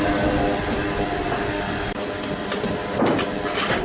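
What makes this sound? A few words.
sawmill machinery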